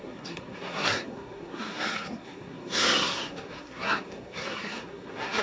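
A man breathing hard through a set of kneeling cable crunches, a forceful breath with each rep about once a second; the longest and loudest comes about two and a half seconds in. A faint steady hum runs underneath.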